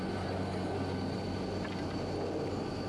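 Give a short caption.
Detachable high-speed quad chairlift running through its terminal: a steady mechanical whine and hum of several held tones from the lift's wheels and machinery as the chair rolls along.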